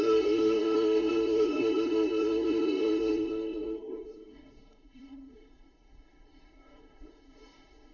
bonifazius, bürknerstr. - Mundharmonika
Mundharmonika / mouth organ